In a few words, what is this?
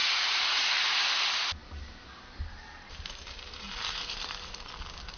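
sizzling batter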